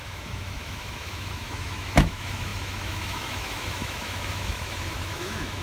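2019 Chevrolet Silverado 2500HD engine idling steadily, with one sharp thud about two seconds in as the driver's door is shut.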